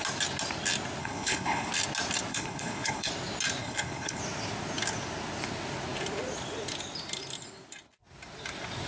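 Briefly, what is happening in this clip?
Hands adjusting the aluminium frame and handle clamp of a chainsaw log mill.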